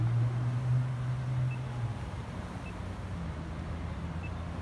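Low, steady rumble of a nearby vehicle engine in street traffic, loud for the first two seconds and then easing off to a softer hum.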